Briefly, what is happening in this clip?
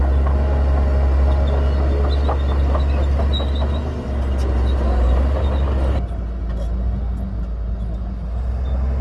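Heavy diesel earthmoving machinery running.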